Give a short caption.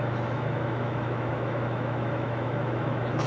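Steady room noise: a constant low hum under an even hiss.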